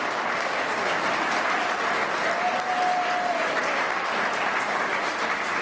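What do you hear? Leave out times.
Audience applauding steadily.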